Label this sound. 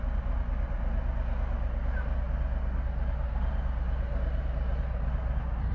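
motorcycle engine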